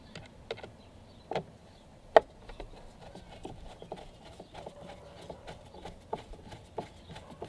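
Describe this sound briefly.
Irregular light clicks and taps of a screwdriver and small hardware being worked inside an RC boat's plastic radio box.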